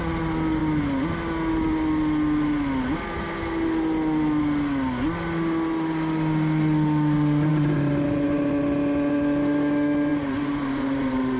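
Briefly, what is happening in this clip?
Derbi 50cc two-stroke race engine, heard from onboard at speed, revving hard through the gears. The pitch climbs and falls back.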